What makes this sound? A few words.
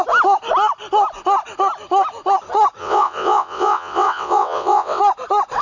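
animal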